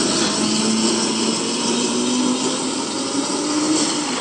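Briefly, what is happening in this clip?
1800 W, 48 V brushless DC electric motor of an amphibious canoe running with a steady hum over water and wind noise.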